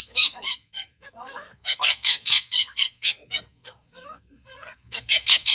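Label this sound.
monkey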